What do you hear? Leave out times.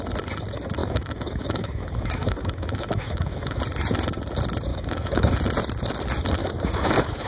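Bicycle riding over a rough, grassy off-road trail.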